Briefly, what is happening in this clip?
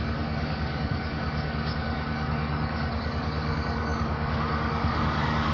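Diesel freight locomotive approaching with its engine running as a steady low drone.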